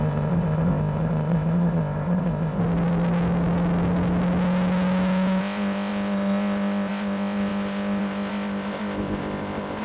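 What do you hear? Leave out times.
Kawasaki Ninja sport bike's parallel-twin engine running at a steady cruise, with heavy wind noise.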